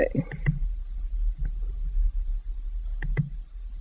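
A few faint, scattered clicks over a steady low electrical hum, after a single spoken word.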